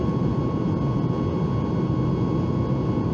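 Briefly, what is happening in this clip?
Steady roar of a Boeing 737 MAX 8's CFM LEAP-1B jet engines heard from inside the cabin during the climb after takeoff, with a thin steady whine riding above the rumble.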